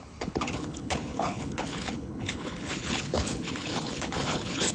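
Irregular crackles, clicks and scrapes from a fire burning in a small metal fire box and from metal tongs working in it to lift out a foil-wrapped packet.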